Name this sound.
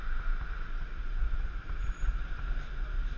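wind noise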